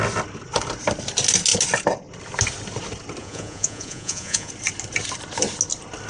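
Scattered light clicks and rustles of hands handling a die grinder's plastic housing, end cap and wiring, busiest about half a second in, with one sharper click near the middle.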